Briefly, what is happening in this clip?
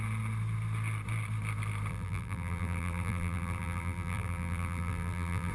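Engine of a moving road vehicle running steadily with road noise, its pitch creeping slowly upward.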